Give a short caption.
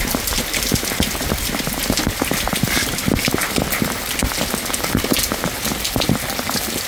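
Rain falling, with many close, separate drop hits ticking at irregular intervals over a steady hiss.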